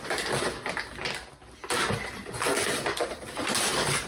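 Paper rustling and crinkling as a wrapped present, a box of shoes, is torn open and the box handled, with a sudden loud crackle about two seconds in.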